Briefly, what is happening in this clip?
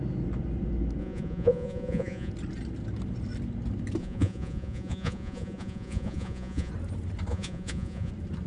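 Parked airliner cabin noise: a steady low hum of the cabin air supply, with scattered clicks and rattles from the cabin.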